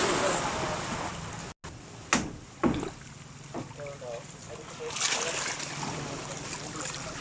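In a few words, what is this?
sea waves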